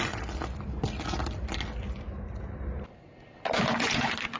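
Car tyre rolling over and crushing small objects: a run of sharp cracks, pops and crackling over a low rumble, a brief lull after about three seconds, then another dense burst of crunching.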